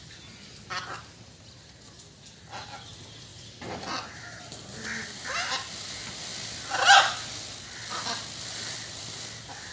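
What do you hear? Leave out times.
Indian peafowl calling: five loud, short calls spread irregularly through the stretch, with fainter bird calls between them.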